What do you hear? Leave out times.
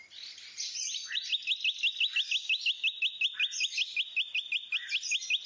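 Caged prenjak singing.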